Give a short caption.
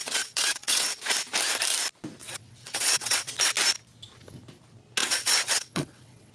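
Metal clinks, clicks and rattles of tools and engine parts being handled while an LS3 cylinder head is taken apart. The sound comes as many short separate clicks.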